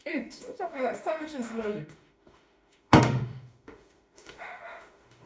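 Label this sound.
plastic bottle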